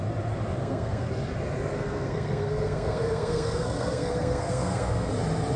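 Engines of several dirt-track race cars running as they circle the oval, a steady loud drone with one engine's pitch rising a little about three seconds in.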